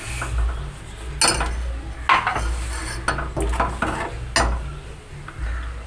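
A steel spoon stirring thick ragi porridge in a stainless steel pot, clinking against the pot with a few sharp knocks, the loudest about two seconds in.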